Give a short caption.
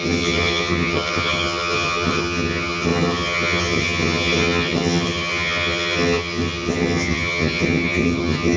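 Electric hand mixer running steadily, its beaters whirring through wet cookie-dough ingredients in a stainless steel bowl.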